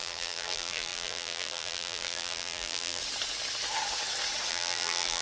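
Pirozhki (potato-filled dough pies) frying in hot oil in a pan: a steady sizzle that grows slightly louder over the few seconds.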